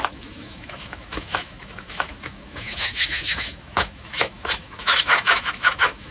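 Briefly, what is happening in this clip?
Hands rubbing and smoothing a paper journal page to press down freshly glued paper. Soft, quick strokes of skin on paper.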